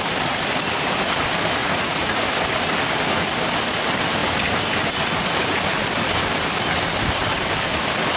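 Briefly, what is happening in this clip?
Hail falling hard with rain: a dense, steady hiss of hailstones striking the road, paving and hedges, full of tiny ticks.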